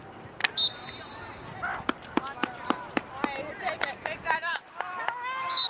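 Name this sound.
hockey stick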